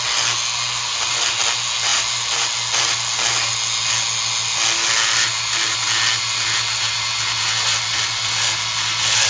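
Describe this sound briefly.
Flex-shaft rotary tool running with a carbide burr lightly cutting the edge of an aluminium cylinder-head intake port: a steady motor hum under uneven rasping and scraping as the burr removes metal.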